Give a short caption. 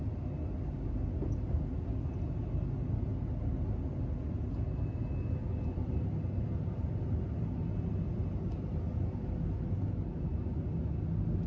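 Interior of a KTM Class 83 Hyundai Precision electric multiple unit running along the line: a steady, loud, low rumble from the wheels and running gear.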